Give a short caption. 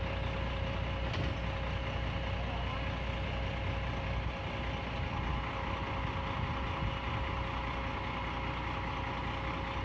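Fire department aerial ladder truck's engine running steadily while its aerial ladder is lowered toward the bed. Several steady tones sit over the engine.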